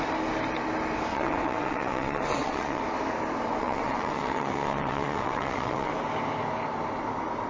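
Steady, loud rushing hiss of fan-type snowmaking guns running, with a faint constant hum under it.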